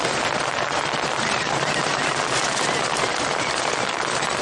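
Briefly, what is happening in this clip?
Rain falling steadily, heard as a dense, even crackle of drops.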